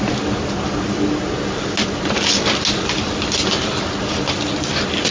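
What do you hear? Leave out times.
Excess heat transfer vinyl being weeded off a cutting mat: the plastic film crinkles as it is peeled up, with scattered sharp ticks of the weeding hook.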